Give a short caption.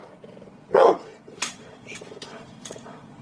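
Brindle pit bull barking at a gate.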